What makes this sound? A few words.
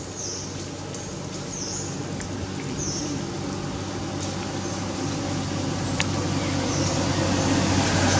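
vehicle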